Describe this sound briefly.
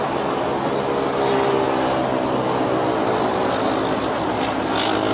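Boeing 777-300ER's twin GE90 turbofans at climb thrust after takeoff: a steady jet roar with a drone of several steady tones from the engines running underneath it.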